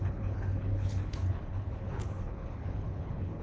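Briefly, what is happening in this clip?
Cable car gondola running past a support tower, heard from inside the enclosed cabin.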